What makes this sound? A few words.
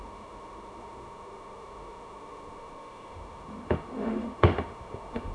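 knock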